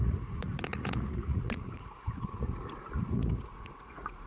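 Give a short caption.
Muffled underwater sloshing and bubbling from a freestyle swimmer's kicks and strokes, heard through an underwater camera, with scattered sharp clicks.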